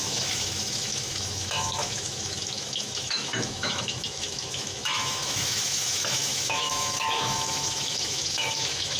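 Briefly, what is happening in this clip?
Food sizzling in oil in a wok while a metal ladle stirs it, scraping and clinking against the wok.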